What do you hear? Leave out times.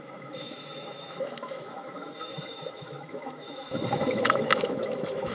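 Scuba diver breathing through a regulator underwater. Each inhale is a short high hiss and each exhale a louder burst of bubbling exhaust, in about four slow breath cycles.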